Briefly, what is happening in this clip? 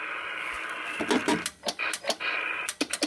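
Kraco SSB De Luxe CB radio hissing with open-channel static from its speaker, broken by sharp clicks from the rotary channel selector being turned. A few scattered clicks and a loud pair come first.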